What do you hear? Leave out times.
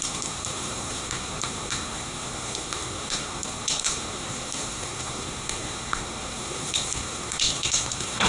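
A cockatiel pecking at a millet spray and cracking the seeds in its beak.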